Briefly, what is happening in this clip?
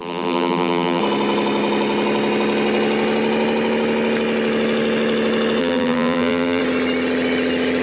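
Radio-controlled tractor-trailer running.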